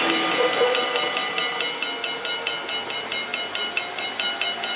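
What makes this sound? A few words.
crossing bell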